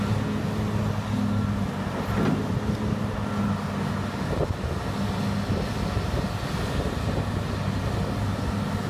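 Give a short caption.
Diesel engine of a Fiat Hitachi FH330LC-3 33-ton tracked excavator running steadily while the boom and bucket are worked.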